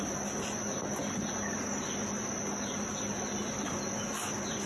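Steady high-pitched drone of insects singing, with a faint low hum beneath it. A few soft taps come from two kittens tussling against the shoes and rubber boots.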